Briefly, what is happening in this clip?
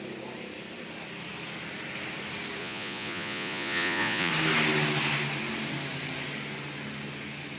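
Steady hum of distant motor traffic.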